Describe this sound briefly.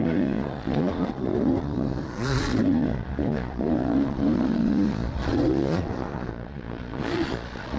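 Enduro motorcycle engine heard from the rider's helmet, revved in repeated short bursts.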